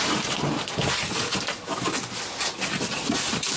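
Cardboard flaps of a taped shipping box rustling and scraping as they are pulled open and pressed back, with scattered light knocks and crackles of cardboard and packing tape.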